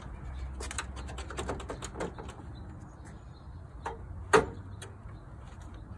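Clicks and rattles of a Ford F-350's chrome grille being handled and worked loose by hand: a run of quick clicks about half a second in, then a single sharp snap a little past halfway, the loudest sound.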